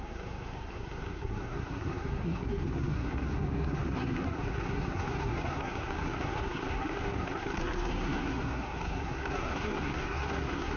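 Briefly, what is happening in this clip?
Small farm tractor's diesel engine running steadily as it drags a harrow on iron cage wheels through a flooded paddy field, puddling the mud.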